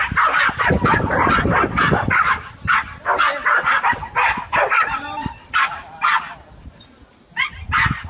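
Jack Russell Terrier barking in a quick string of short, sharp yaps while running an agility course. The barking pauses for about a second near the end, then starts again.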